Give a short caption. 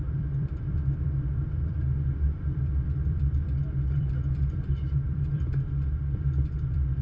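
Steady, loud low rumble in the cockpit of a Boeing 777-200 as the airliner rolls along the runway during landing.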